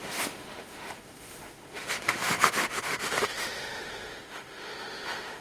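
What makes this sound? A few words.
zipper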